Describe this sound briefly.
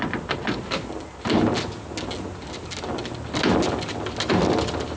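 Irregular clicks and taps, with about five louder knocks, from hands and tools working at a greenhouse door frame.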